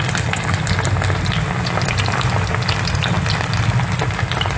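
Marinated fish steaks shallow-frying in hot oil in a non-stick pan: a steady sizzle with many small pops and crackles.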